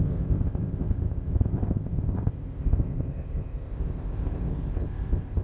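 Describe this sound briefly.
Wind buffeting on the microphone of a Kymco Xciting 250i maxi-scooter under way, with the scooter's engine running steadily underneath.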